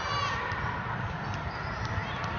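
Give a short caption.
A basketball bouncing on a hardwood gym floor, sharp knocks scattered over a steady, echoing hall noise of players moving and faint distant voices.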